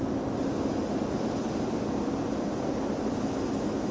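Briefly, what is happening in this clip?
Heavy diesel road-construction machinery at an asphalt paving site running steadily, a loud, even engine noise that does not change.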